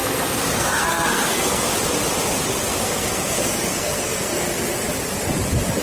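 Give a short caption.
River water rushing steadily over a low concrete dam weir, a constant even roar of whitewater.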